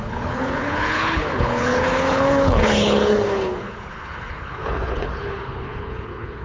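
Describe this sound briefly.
BMW F30 335i's turbocharged inline-six with a catless 3.5-inch downpipe, accelerating hard past.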